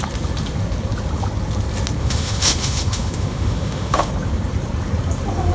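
Chickens foraging in dry leaf litter, with scattered light clicks and rustles and a sharper click about two and a half seconds in. Near the end a hen gives one drawn-out, slightly rising call.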